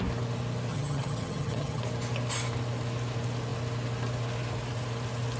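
Microwave oven humming steadily while it heats. A sharp knock comes just after the start, and a lighter clack about two and a half seconds in.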